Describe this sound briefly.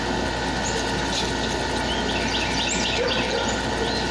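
Domestic geese pecking at scattered corn: faint quick clicks of bills on grain.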